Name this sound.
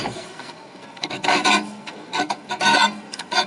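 hand file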